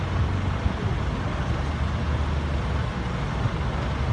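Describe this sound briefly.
Road traffic: car engines idling and running in the street, a steady low rumble.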